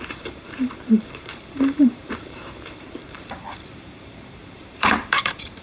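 Metal chopsticks clicking against a plastic food container, a quick cluster of sharp taps about four and a half seconds in. Before that come a few soft eating sounds.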